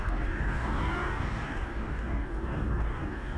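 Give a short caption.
Steady, loud rumble of a Quest velomobile rolling on a wet road, with tyre and road noise carried through its closed shell and hood.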